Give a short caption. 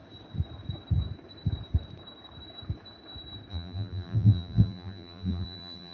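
Irregular low thumps and knocks picked up by an open microphone in an online meeting.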